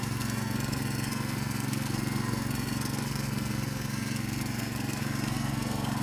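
Bamboo B-200 small petrol engine running steadily, driving a Sanchin SCN-20 piston spray pump, with a fast even firing beat.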